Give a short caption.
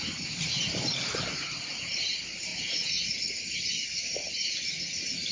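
Steady chorus of insects.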